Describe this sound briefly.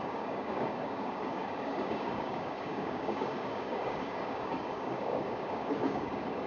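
Running noise heard inside a JNR old-type passenger coach (Suhafu 42) under way: a steady rumble of wheels and bogies on the rails, with occasional knocks from rail joints.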